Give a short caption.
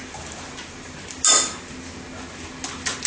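A dog's nails clicking on a hardwood floor as it runs.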